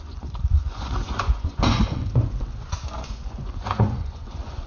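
Handling noise from the filming phone being moved: irregular knocks and rustles, with one sharper knock about one and a half seconds in.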